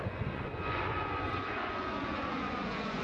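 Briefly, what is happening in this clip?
Twin-engine jet airliner climbing out after takeoff.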